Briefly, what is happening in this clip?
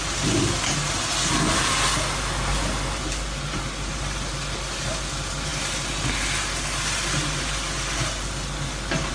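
Vegetables and tofu sizzling in a wok over a gas flame, with a few light knocks from stirring.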